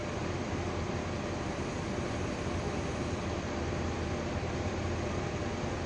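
Diesel engine of a 75-ton mobile crane running at a steady drone while it holds a suspended load.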